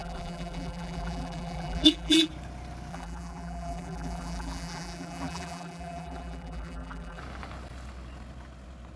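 A Ford pickup truck's engine running as it pulls away, with two short toots of the horn about two seconds in; the engine sound fades a little near the end as the truck moves off.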